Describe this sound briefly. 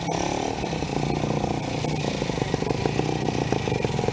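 Vintage trials motorcycle engine picking through an obstacle section, revving up and down in repeated blips of throttle with steadier low running in between.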